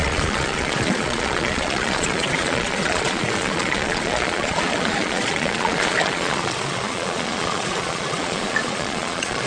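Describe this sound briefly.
Shallow stream running over rocks.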